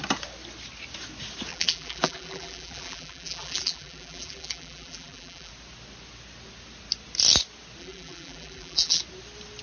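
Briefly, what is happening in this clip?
Scattered clicks and plastic rustles from handling a carrot-shaped box cutter and a shrink-wrapped photobook.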